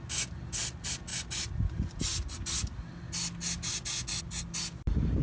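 Aerosol can of penetrating lubricant spraying in a rapid series of short hissing bursts, about fifteen in three clusters, soaking the wheel studs on the hub to loosen them. Near the end it gives way to a low rumbling noise.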